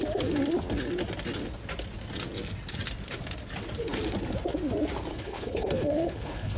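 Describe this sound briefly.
Red Iraqi pigeons cooing.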